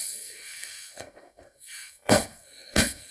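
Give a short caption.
Toy wrestling figures handled with a soft rustle.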